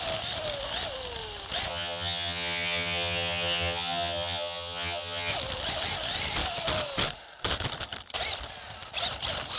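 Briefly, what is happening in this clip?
Engine of a winged dirt-track race car running hard lap after lap.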